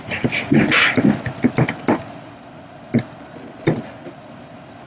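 Typing on a computer keyboard: a quick run of key clicks, then after a short pause two single clicks.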